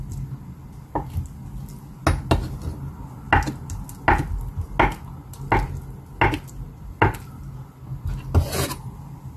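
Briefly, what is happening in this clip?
A chef's knife cuts through a block of tofu and knocks on a wooden cutting board.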